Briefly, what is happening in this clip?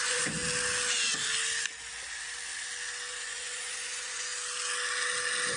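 Pneumatic riveting on an aluminium fuselage skin.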